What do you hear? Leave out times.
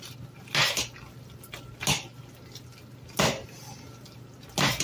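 Metal spoon stirring a pot of chicken and dumplings, clinking against the stainless steel pot.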